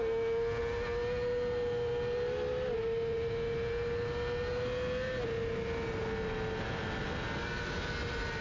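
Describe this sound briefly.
Onboard sound of a supersport racing motorcycle's engine at full throttle on track, over wind rush.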